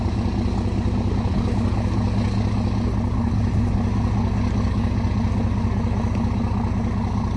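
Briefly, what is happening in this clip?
Boat engine running steadily, a low even drone that holds the same pitch throughout.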